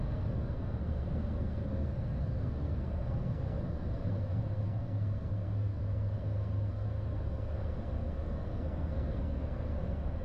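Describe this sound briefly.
Steady flight-deck noise of a Boeing 737-800 in its initial climb after takeoff: a continuous airflow and engine rumble with a low hum.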